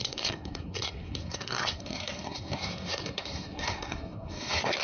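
Plastic wrappers of individually wrapped mini KitKat bars crinkling as they are handled, a string of light irregular crackles, busiest near the end.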